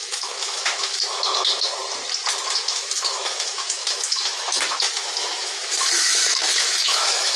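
Battered pieces of flounder frying in hot vegetable oil in a pan. The oil sizzles steadily with frequent crackling pops as it spits, and the sizzle grows louder about six seconds in.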